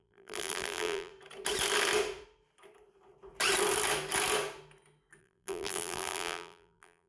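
Cordless impact tool tightening the brass valve caps on a pressure washer's triplex pump: five short, loud bursts of hammering, each under a second to about a second and a half, with brief pauses between them.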